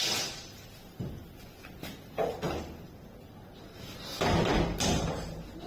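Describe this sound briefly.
Irregular wooden knocks and bumps as plywood door panelling is handled and fitted.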